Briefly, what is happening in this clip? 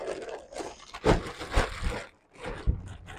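Clear plastic wrapping rustling and crinkling against a cardboard box as goalie leg pads are pulled out of it, in irregular bursts with scraping and a few dull bumps.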